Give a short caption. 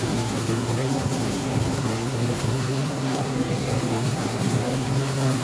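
Coloured pencil scratching steadily on paper as an area is shaded in, over a steady low hum.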